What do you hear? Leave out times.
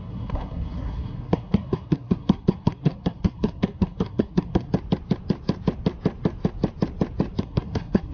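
Low steady rumble of wind and surf with a few stray clicks.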